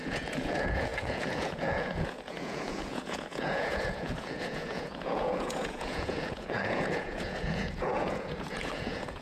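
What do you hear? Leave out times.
Mountain bike tyres rolling over dry leaf litter, twigs and dirt on a forest singletrack, crunching and rustling unevenly, with scattered clicks and knocks from the bike over bumps.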